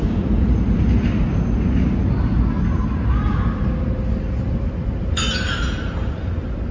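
Low rumble of a subway train in the underground station, slowly fading, with a short high-pitched hiss a little before five and a half seconds in.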